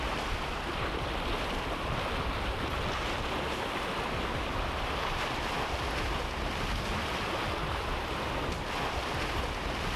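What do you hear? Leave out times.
Ocean surf breaking and washing over jetty rocks, a steady rushing wash, with wind rumbling on the microphone.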